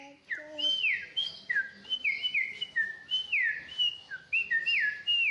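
Caged chopi blackbird (pássaro-preto) singing: a quick run of clear whistled notes, about three a second, most of them gliding down in pitch.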